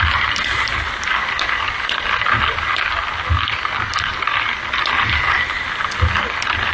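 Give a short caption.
Rain pattering steadily.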